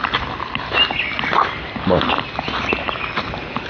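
Footsteps crunching on loose river pebbles and stones, with uneven clicks and clacks as the stones shift underfoot and one sharper clack about one and a half seconds in.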